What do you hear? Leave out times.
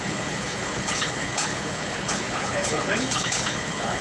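Steady machine noise with a constant high whine, over which come short irregular scraping strokes as old padding is scraped by hand off the perforated steel plate of a garment-pressing machine's buck.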